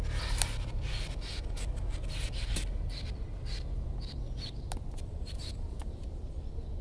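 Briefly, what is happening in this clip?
Scattered light clicks and rustles over a low steady rumble.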